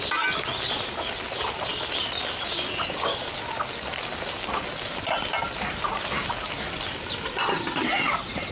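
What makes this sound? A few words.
birds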